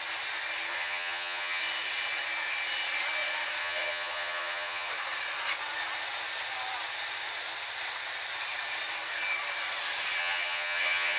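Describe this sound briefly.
Stationary band saw running and ripping rain tree timber: a loud, steady high-pitched hiss of the blade cutting through wood over a low steady hum.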